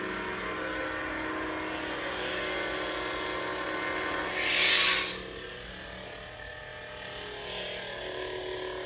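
Replica lightsabers humming steadily through their hilt speakers. About four and a half seconds in there is a short hissing retraction sound as one blade shuts off, and the hum is quieter after it.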